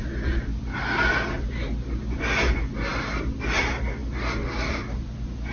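A woman's heavy, rhythmic breathing while doing wide squat jumps: faint, quick puffs of breath, about one every half second or so.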